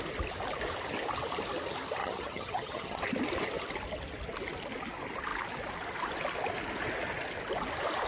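Small waves lapping and sloshing against rocks at the water's edge, a steady even wash, with one soft knock about three seconds in.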